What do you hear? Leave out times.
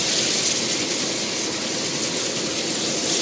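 UH-60 Black Hawk helicopter running on the ground with its main rotor turning: a steady drone of rotor and twin T700 turboshaft engines, with a thin, steady high whine.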